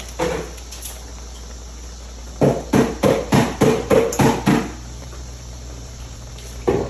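A quick run of about eight sharp knocks, some three or four a second, with a couple of single knocks before it and one after.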